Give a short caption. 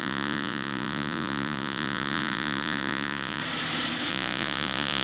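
Claas Jaguar 950 self-propelled forage harvester chopping maize. Its engine runs steadily under load over a rushing noise from the chopper and spout, with a hauling tractor running alongside.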